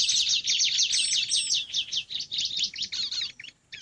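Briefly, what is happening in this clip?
Bar-winged prinias (ciblek) singing: rapid, high chattering chirps in long dense bursts.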